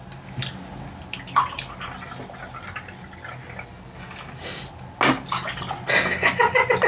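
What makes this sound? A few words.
liquid pouring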